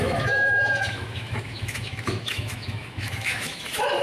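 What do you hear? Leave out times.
Rooster crowing in several held calls.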